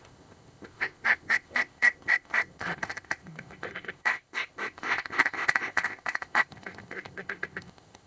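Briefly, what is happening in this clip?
Rapid runs of duck quacks, several short fast series.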